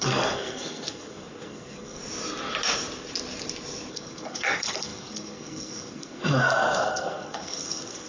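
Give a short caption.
Plastic metal detector shaft and cable being handled and screwed together: about four separate sharp clicks and knocks.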